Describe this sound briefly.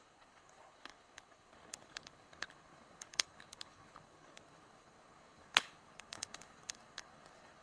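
Wood fire crackling, with irregular sharp pops and snaps, a few much louder than the rest.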